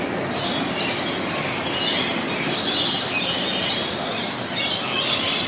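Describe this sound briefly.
Many birds chirping and calling over a steady hiss of outdoor background noise, with a faint low hum underneath.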